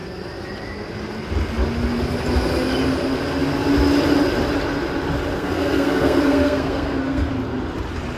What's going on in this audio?
Soundscapes > Urban
Tram passing Recording 27
Rail, Train, Tram